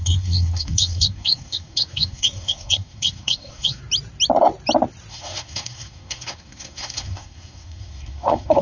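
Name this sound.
chicks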